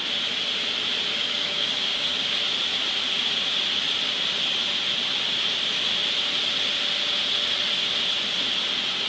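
Maize flour mill machinery running: roller mills and the air-conveying fans and cyclones make a steady, loud machine noise with a strong high hiss and a faint steady tone underneath.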